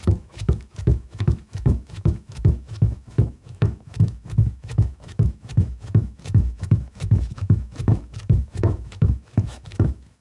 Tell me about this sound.
Footsteps Running On Wooden Floor Fast Pace
Sneakers, Woman, Wooden, Fabric, fast-pace, Foley, Hard-Floor, Trousers, Shoes, fast-speed, Staggering, Man, Wood, Asphalt, High-Heels, Boots, Walk, Clothing, Trainers, Quiet, Running, Hardwood-Floor, Footsteps, Heels, Concrete, Floor, Wooden-Floor, Walking